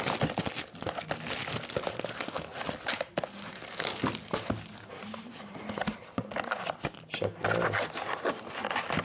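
Plastic wrapping on a trading-card hobby box crinkling and tearing as the box is unwrapped and opened and a foil card pack is handled, with many sharp crackles and clicks throughout.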